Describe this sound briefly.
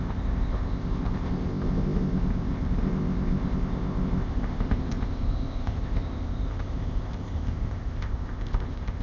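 Mercedes-Benz mixer truck's diesel engine pulling under load, heard from the cab.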